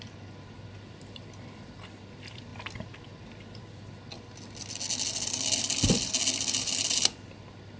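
Gilbert kitchen clock movement's strike train let off at the half hour: faint clicks as the minute hand is turned, then the train runs with a whirr for about two and a half seconds, a single low thump partway through, and stops abruptly. The repairer takes it as a sign that a wheel in the train is out of position.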